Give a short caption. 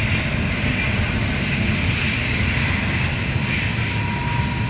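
Steady low rumble of a long freight train's wagons rolling along the track, slowly fading as the train draws away.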